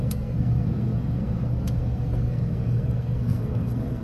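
Steady low machine hum, with a couple of faint clicks.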